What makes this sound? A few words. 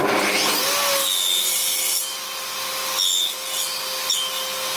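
table saw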